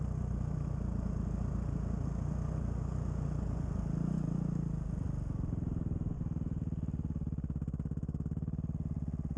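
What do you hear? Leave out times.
Snowbike engine (a dirt bike fitted with a ski-and-track kit) running, its pitch shifting a little.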